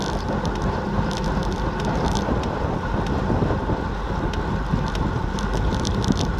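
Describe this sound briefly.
Steady wind noise on an action camera's microphone and tyre-on-road noise from a road bike riding at about 44 km/h.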